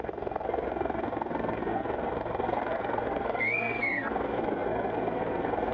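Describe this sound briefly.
Bell 412 four-bladed helicopter flying in the air: its main rotor beats steadily and rapidly over the running of its turbine engines.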